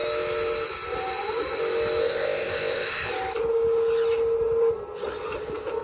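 Huina 1583 RC front loader's electric motors and gearing whining as its arms lift a 5 lb dumbbell in the bucket. The whine is steady, with a brief rising note about a second in. The hissing lift noise stops about three seconds in while a steady tone carries on.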